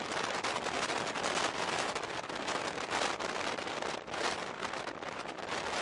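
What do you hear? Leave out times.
Running noise of a passenger train heard from inside the carriage: a steady rush of wheels on rails with a dense, irregular crackle of knocks and rattles.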